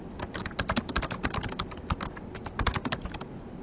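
Computer keyboard typing: a quick run of key clicks as a short sentence is typed, slowing to a few scattered keystrokes near the end.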